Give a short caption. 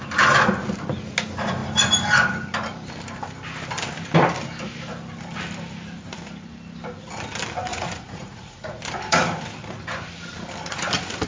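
Irregular clinks and knocks of a nectar feeder cup being handled and fitted against the bars of a metal-wire bird cage.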